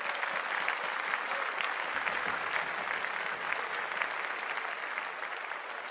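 Crowd applause: dense, steady clapping from many hands, easing off slightly near the end.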